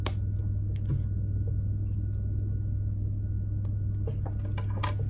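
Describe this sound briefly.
Small plastic LEGO pieces clicking now and then as they are handled and pressed together, a dozen or so short sharp clicks spread out over a steady low hum.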